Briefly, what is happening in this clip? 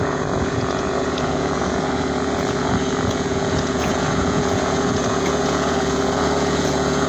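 Kitfox IV floatplane's engine and propeller running steadily at taxi power, growing louder as it nears.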